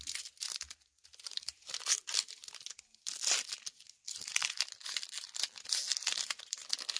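Wrapper of a Topps Gallery baseball card pack being torn open and crinkled in the hands, in irregular crackling bursts with a couple of short pauses, busier in the second half.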